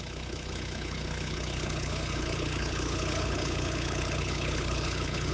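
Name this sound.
outboard motor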